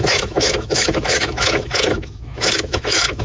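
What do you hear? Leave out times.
Ratchet wrench with a 10 mm extended socket clicking in quick runs as a bolt is worked loose, with short pauses between runs.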